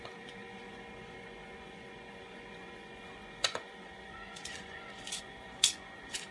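Small sharp clicks as the phone's flex-cable connectors are pressed into their sockets on the circuit board, a handful of them with two louder ones about three and five and a half seconds in, over a steady electrical hum.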